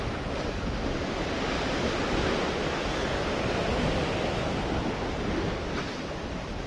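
Rough sea washing and breaking against the rocks of a breakwater, a steady surf noise, with wind blowing on the microphone.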